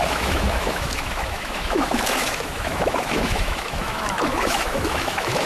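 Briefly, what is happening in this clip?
Water splashing and slapping against a sea kayak's bow as it is paddled through choppy water.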